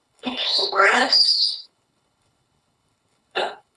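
African grey parrot vocalizing: an indistinct, speech-like mumble lasting over a second that ends in a high whistle, then a short squawk near the end.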